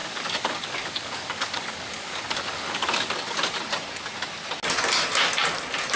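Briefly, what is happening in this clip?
Heavy thunderstorm rain falling, a dense spatter of drops hitting surfaces.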